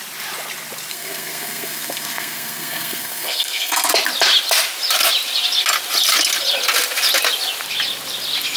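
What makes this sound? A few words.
birds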